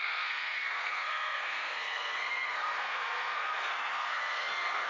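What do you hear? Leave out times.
A crowd screaming and cheering without let-up, a dense wall of many high-pitched voices.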